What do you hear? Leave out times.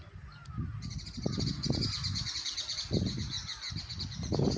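Outdoor birdsong.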